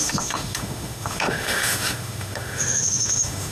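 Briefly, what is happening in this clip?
Metal slide-bolt latch on a wooden coop door being worked back and forth, giving a string of sharp metallic clicks and knocks.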